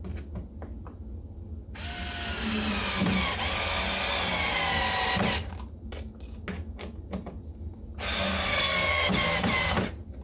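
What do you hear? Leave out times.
A BLACK+DECKER 4V MAX cordless screwdriver drives screws into a door frame in five separate runs.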